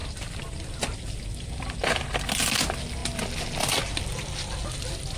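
Old, weathered thin boards being snapped and torn apart by hand: sharp cracks about two seconds in, a longer splintering crack a little later, and another crack near four seconds.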